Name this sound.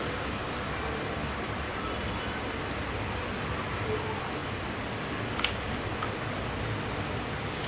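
chocolate mould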